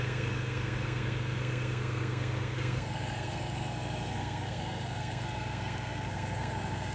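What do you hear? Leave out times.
The engine on a sand-dredging pontoon runs steadily, driving the sand suction pump.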